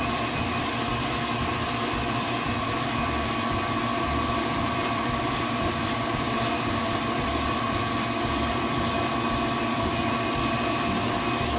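Stand mixer running steadily at medium speed, its wire whisk beating egg whites and sugar in a steel bowl as they go from soft toward stiff peaks. The motor gives an even hum with a high whine over it.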